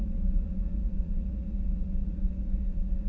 Sound effects > Other
shopping cart. recorded with a zoom F3, homemade piezo pickup, and a diy piezo preamp kit